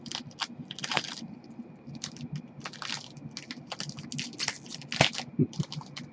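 Trading card pack wrappers crinkling and cards rustling as they are handled, a run of irregular sharp crackles.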